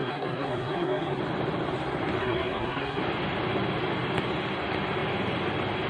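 Steady background noise, over which a metal spoon stirs dry flour in a glass bowl.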